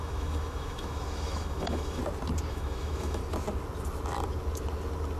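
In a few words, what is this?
hum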